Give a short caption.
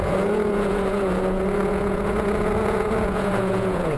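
DJI Phantom quadcopter's motors and propellers, heard from the camera mounted on the drone: a loud, steady buzzing hum whose pitch dips briefly a couple of times as the drone manoeuvres and comes down toward the grass.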